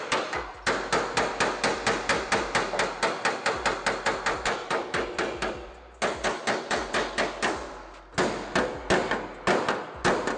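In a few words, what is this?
hammer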